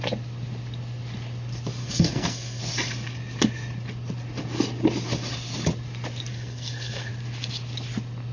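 Scattered soft knocks and paper rustles of comic books and cardboard being handled, over a steady low hum.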